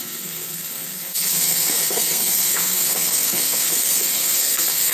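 Kitchen faucet running, its stream splashing over cherry tomatoes held in their plastic container as they are rinsed. The water sound gets louder about a second in, with a few light clicks of the plastic.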